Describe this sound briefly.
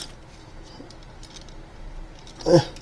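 Light, scattered plastic clicks and ticks from a chrome-painted MP-10 Optimus Prime transforming figure as its chest and shoulder parts are moved by hand.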